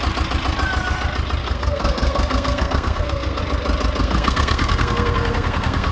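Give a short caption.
Tomo Vinković TV-731 tractor engine running steadily with a fast, even pulsing.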